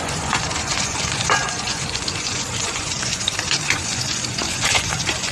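Tamban fish sizzling faintly in hot oil in a metal wok. Metal tongs click and clink against the pan a dozen or so times as the fried fish are lifted out; one clink about one and a half seconds in rings briefly.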